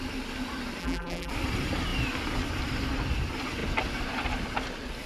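Mountain bike rolling down a gravel flow trail: a steady low wind rumble on the helmet camera's microphone, with tyre noise and a few sharp rattling clicks from the bike.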